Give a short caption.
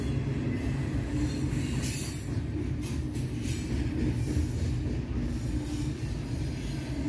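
Double-stack intermodal well cars rolling past at close range, a steady low rumble of wheels on rail with rattling from the cars.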